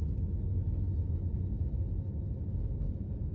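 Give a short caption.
Cabin noise over the wing of an Airbus A321neo on its takeoff roll: its Pratt & Whitney PW1133G geared turbofans at takeoff thrust and the wheels rumbling on the runway make a steady, loud rumble.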